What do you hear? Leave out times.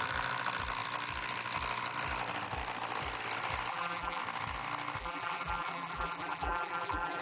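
Kobalt 24V brushless cordless impact driver boring a 1-inch spade bit into lumber: the motor runs hard and steadily under load, its impact mechanism hammering the whole time.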